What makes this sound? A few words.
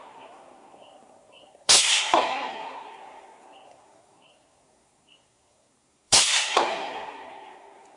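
rifle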